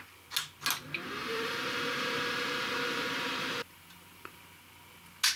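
Sharp clicks as the server's power button is pressed, then the computer's fans spin up: a whir whose tone climbs briefly and settles into a steady hum, the CPU fan revving hard at boot as the owner believes this motherboard does. The whir cuts off suddenly about three and a half seconds in, and one more sharp click comes near the end.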